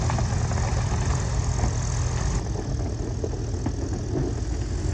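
Airboat engine and propeller running steadily as the boat skims across ice and snow.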